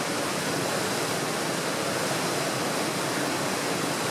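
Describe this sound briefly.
Tidal rapids rushing: a steady, unbroken roar of white water pouring through a large standing wave.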